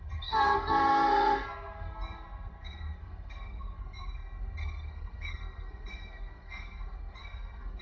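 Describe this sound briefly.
Diesel locomotive horn (a Grand Trunk Western GP38-2) sounding for a crossing.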